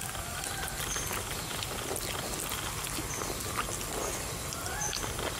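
Outdoor ambience: short high bird chirps repeating about once a second over a low background rumble, with faint lower calls and scattered light clicks.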